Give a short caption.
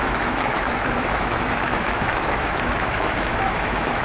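Steady background hiss with a dense crackle of many small ticks, unchanging throughout.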